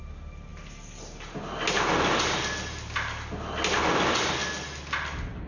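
Wooden guillotine's blade striking the block twice, about two seconds apart, each a sharp crack as it chops through a brittle object. Each crack sits in a longer rush of noise that rises and fades away.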